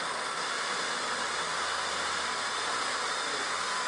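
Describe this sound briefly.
Two electric twin-head car polishers running, their foam pads working the paint of a car's hood: a steady, unbroken whir with faint steady tones in it.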